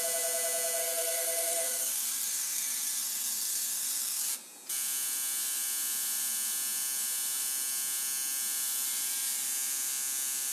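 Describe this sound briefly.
Tattoo machine buzzing steadily over a high hiss.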